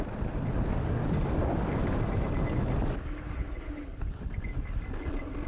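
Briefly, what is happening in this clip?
Mountain bike descending a dirt downhill trail: wind rushing over the microphone mixed with tyres on dirt and the bike rattling over bumps.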